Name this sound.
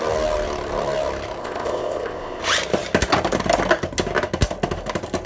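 spinning top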